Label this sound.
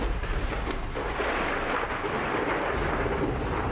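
thunder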